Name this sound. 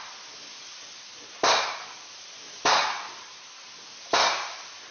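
spray gun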